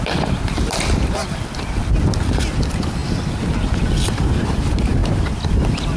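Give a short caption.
Cricket net practice: scattered sharp knocks of a leather cricket ball off a bat and into the net over a steady low rumble, with faint distant voices.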